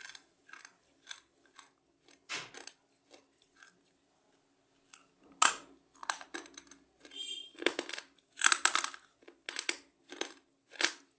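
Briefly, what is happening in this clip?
A chocolate-filled wafer roll being bitten and chewed.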